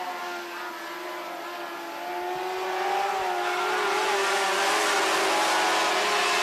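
Motorcycle-engined lightning sprint cars racing on a dirt oval, their engine note wavering slightly as they run. The sound grows louder about two seconds in.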